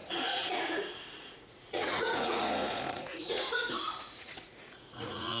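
A man snoring in his sleep through an open mouth: four long, rasping snores about a second and a half apart. The last one ends in a moan-like tone that falls in pitch.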